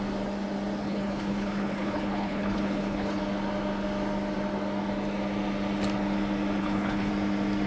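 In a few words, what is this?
electric motor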